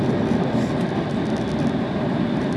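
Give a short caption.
Steady cabin noise inside an Embraer E190 taxiing: its twin GE CF34 turbofans running at taxi power, together with the rolling rumble of the airliner moving along the taxiway, and a faint steady high whine on top.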